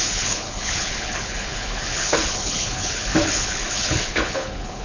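Wide rice noodles sizzling in a hot pan as they are stirred, the sizzle easing off after about three seconds, with a few light knocks of the utensil against the pan.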